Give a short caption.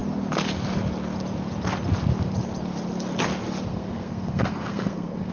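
Footsteps on dry, sandy field soil.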